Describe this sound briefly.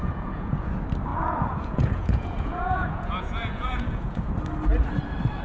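Footballers shouting and calling to one another during a game on an artificial-turf pitch, with sharp thuds of the ball being kicked scattered throughout.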